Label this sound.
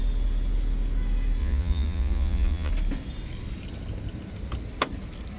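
car engine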